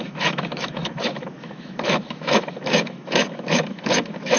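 A screw in a steel dashboard bracket being turned with a socket on an extension, giving a run of short rasping scrapes that come about four or five times a second in the second half.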